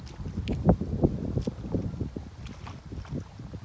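A hoe blade sliding and pressing across wet mud on top of a rice-paddy levee to smooth it, giving a run of short wet squelches and scrapes, the loudest about a second in. Wind rumbles on the microphone underneath.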